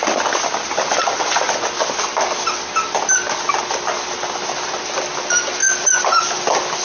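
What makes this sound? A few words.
puppy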